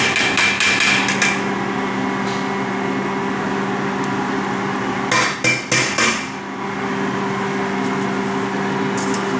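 Chef's knife chopping herbs on a plastic cutting board: a quick run of about eight strikes, roughly five a second, near the start. About five seconds in come four louder knocks, with a steady low hum underneath throughout.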